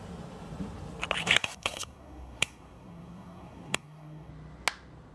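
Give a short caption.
A brief rustle of handling.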